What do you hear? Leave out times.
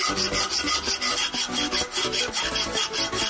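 Flat hand file scraping back and forth along the rusty steel handle of old reinforcement (rebar) pliers held in a vise, in quick repeated strokes that take off rust and old surface.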